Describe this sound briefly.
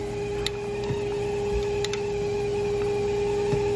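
A steady, pitched machine hum runs throughout.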